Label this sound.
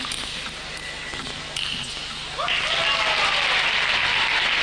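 crowd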